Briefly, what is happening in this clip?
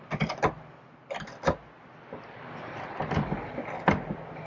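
Hook knife scooping out the bowl of a wooden spoon: long scraping cuts that build in strength, each run ending in sharp clicks and snaps as shavings break free.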